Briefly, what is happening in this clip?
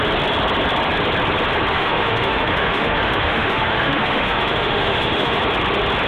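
OT-64 SKOT armoured personnel carrier's air-cooled Tatra V8 diesel engine running under way over rough ground, heard from on top of the hull: a very loud, steady engine noise with no letup, terribly loud and near the limit of the phone's microphone.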